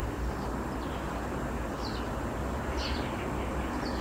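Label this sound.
ambience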